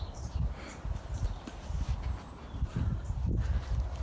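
Irregular low thumps and rustling from a hand-held phone being moved about while a sprig of parsley is picked from a garden bed, with one louder knock about three and a half seconds in.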